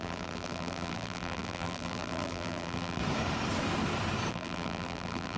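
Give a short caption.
Heavy forklift's engine running steadily as it lowers a tank container onto a semi-trailer.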